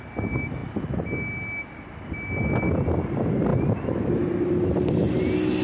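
A bus's reversing alarm beeps about four times, roughly once a second, over its diesel engine, which grows louder about halfway through. A hiss comes in near the end.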